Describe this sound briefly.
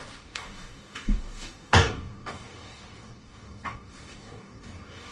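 Knocks and thumps of things being handled on a kitchen worktop.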